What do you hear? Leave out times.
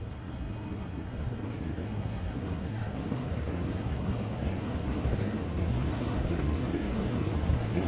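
Large mountain waterfall swollen with monsoon rain.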